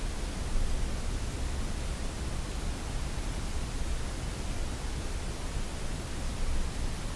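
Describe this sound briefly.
Steady, even hiss with a low rumble underneath, unchanging throughout; no distinct glove or tapping sounds stand out.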